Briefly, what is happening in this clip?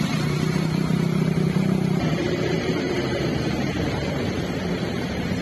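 City bus engine running as the bus drives through deep floodwater, over a steady wash of water noise.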